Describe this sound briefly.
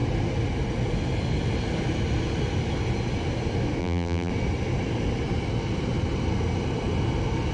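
PKP Intercity passenger coaches rolling out along the platform, a steady rumble of wheels on rail in a large station hall.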